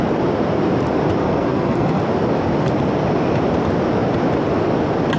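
A short-handled hoe chopping into dry, clumpy hillside soil, giving a few sharp strikes with the loudest near the end, over a steady rushing outdoor noise.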